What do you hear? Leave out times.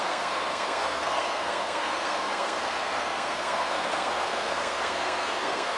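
River water flowing, a steady rushing, with a few brief rustles or crackles over it.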